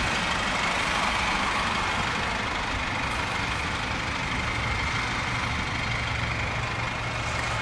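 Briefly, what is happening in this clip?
GAZelle Next bus engine idling steadily.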